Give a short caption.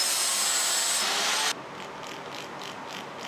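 Power grinder working the steel of a railroad-spike knife blade.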